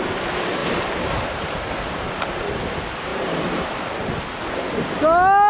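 Rushing white water of a river rapid with wind buffeting the microphone. Near the end a loud rising shout cuts through.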